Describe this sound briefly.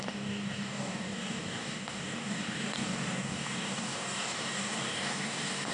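Film soundtrack from a television in the background.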